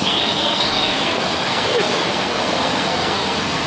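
Steady outdoor background noise with a few high bird chirps in the first second, and one brief short sound about two seconds in.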